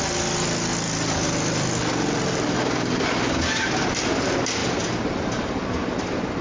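A small engine running steadily, its hum clearest over the first few seconds, with a few sharp clicks and knocks over it.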